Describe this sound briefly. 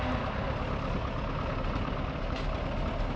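A 1942 Fordson Model N's 4.4-litre four-cylinder petrol/TVO engine running steadily under load while the tractor pulls a two-furrow trailed plough through the soil.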